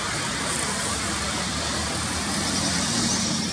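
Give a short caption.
Airbus A320-family jet engines running as the airliner taxis.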